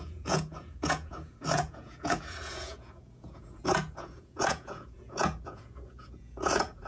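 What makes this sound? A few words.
scissors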